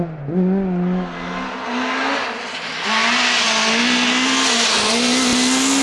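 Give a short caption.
A rally car's engine revving hard, its pitch climbing and dropping again and again as the driver shifts and lifts through the stage.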